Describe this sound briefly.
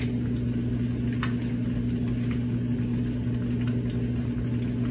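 Conch fritter batter frying in shallow oil in a nonstick skillet: scattered small pops and crackles of sizzling oil.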